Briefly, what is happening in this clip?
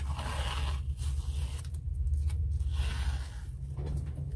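Masking tape being peeled off the edges of watercolour paper, in a few drawn-out rasping rips with pauses between. A steady low hum runs underneath.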